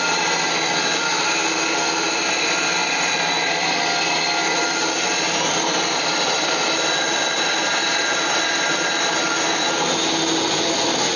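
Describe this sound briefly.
Angle grinder running with an abrasive disc pressed against a spinning steel shock-absorber tube, grinding the paint off in a steady loud whine; the electric motor turning the tube runs underneath.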